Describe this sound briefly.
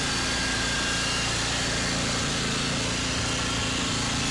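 Small engine of a homemade halftrack running steadily and loud, close to the microphone.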